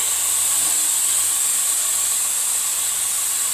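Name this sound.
water spray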